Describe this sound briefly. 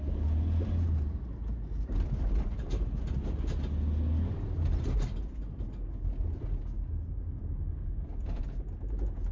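Ford Transit van's engine running and pulling in low gear, heard from inside the cab while driving, with a low drone that swells a couple of times as the driver accelerates and works the gear lever.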